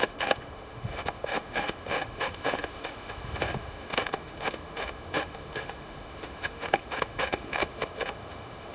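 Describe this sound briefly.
Beaver gnawing into the trunk of a felled tree with its incisors.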